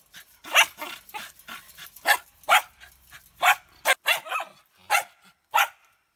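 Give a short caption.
Samoyed dogs barking in quick runs of short, sharp barks with brief lulls between.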